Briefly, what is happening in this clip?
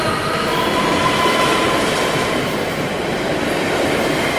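ÖBB Cityjet (Siemens Desiro ML) electric train pulling out of an underground station. Its traction motors whine, rising in pitch as it accelerates.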